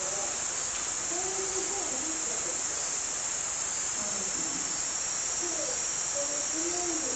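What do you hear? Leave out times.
Steady high-pitched chorus of insects singing outdoors, unbroken throughout.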